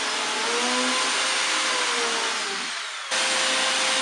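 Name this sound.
electric drill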